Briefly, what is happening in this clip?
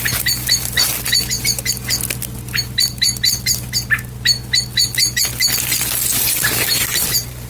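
Leaves and twigs rustling as the camera is pushed through undergrowth, with small birds chirping in short repeated series in the background over a steady low hum.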